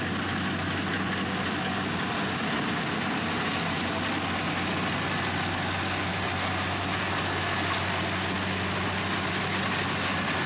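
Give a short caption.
Kubota combine harvester's engine running steadily with a constant low hum and mechanical clatter.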